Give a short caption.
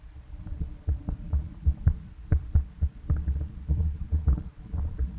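Handling noise on a handheld phone's microphone: a low rumble with many irregular soft knocks and thumps.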